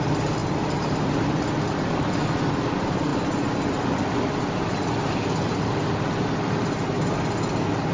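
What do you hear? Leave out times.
Frozen french fries processing line running: conveyor machinery gives a steady hum under an even, continuous rushing noise.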